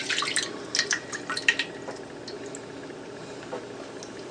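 Orange juice mixture poured from a bowl into a wok, splashing and crackling for about the first two seconds, then only a faint steady hiss as it heats.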